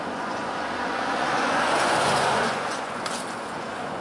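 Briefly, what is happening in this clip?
A car drives past on a city street.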